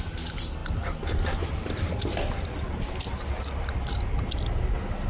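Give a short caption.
A dog being scratched on the itchy spot of its back: irregular faint clicks and scratchy ticks from the scratching and the dog's twitching.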